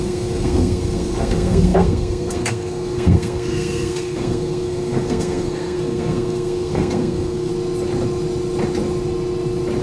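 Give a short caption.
Steady electrical hum inside a Randen high-floor tram as it stands on the street track.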